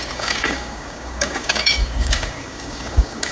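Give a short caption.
Garden hoes chopping and scraping into loose soil, an irregular run of light scrapes and clicks, with a few sharper knocks.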